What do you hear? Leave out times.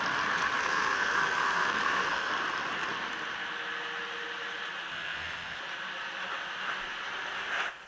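An N gauge model train running on its track, heard very close from a camera riding on it: a loud, steady running noise of the locomotive's motor and wheels on the rails.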